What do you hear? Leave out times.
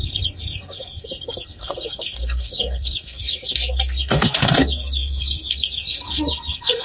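Chickens in the background: a continuous chorus of rapid high peeping and chirping.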